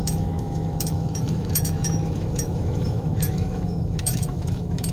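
Inside the cab of a vehicle driving slowly on a rough road: a steady low engine and road hum, with scattered light clicks and jingling rattles.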